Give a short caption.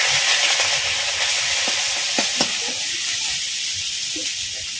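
Grated onion hitting hot mustard oil in a wok (karai): a loud sizzle starts at once and slowly dies down as it is stirred with a spatula.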